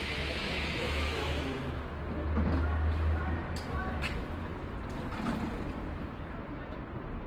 Am Bahnhof Essen Borbeck. Der Klang von Schritten auf der Treppe zum Bahnsteig. Ein Zug kommt an - ein Mädchen singt, Stimmen und Schritte.
At the station Essen Borbeck. The sound of steps at the stairways to the platform. A train arrives - a girlcomes singing, steps and voices.
Projekt - Stadtklang//: Hörorte - topographic field recordings and social ambiences